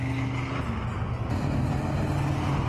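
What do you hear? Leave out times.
A classic car's engine running steadily as it approaches.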